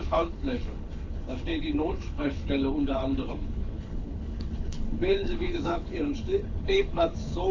cologne, in strassenbahn, nächster halt heumarkt
in strassenbahn - haltestellenansgae und durchsage des fahrers
soundmap nrw: social ambiences/ listen to the people - in & outdoor nearfield recordings
21 January 2009